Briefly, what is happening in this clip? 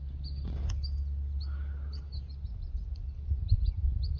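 Small birds chirping, many short high notes over a steady low rumble of background noise.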